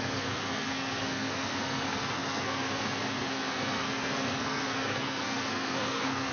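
Heller four-roll CNC plate rolling machine running as it rolls a steel plate: a steady machinery hiss with a constant low hum, no change in level.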